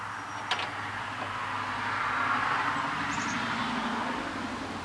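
A passing road vehicle, its noise swelling and then fading over a few seconds above a steady low hum, with a single sharp click about two-thirds of a second in.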